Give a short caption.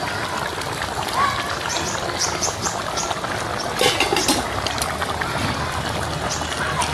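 Fish and potato curry bubbling in an open metal pot.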